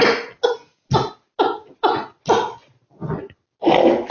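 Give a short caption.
A woman laughing hard.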